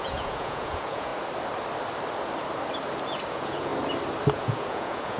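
A putter strikes a golf ball once, a single sharp click just under four and a half seconds in. Birds chirp repeatedly over a steady hiss of wind and rustling leaves.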